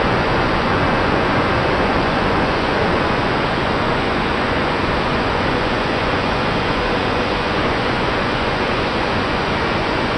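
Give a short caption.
Steady rushing wind noise on the onboard camera of an Eachine Micro Skysurfer foam RC plane in flight, with a faint, slightly wavering whine from its electric motor and propeller.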